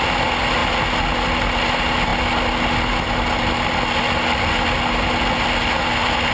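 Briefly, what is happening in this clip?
Motorcycle engine running steadily at an even pitch through a loud, constant rush of noise.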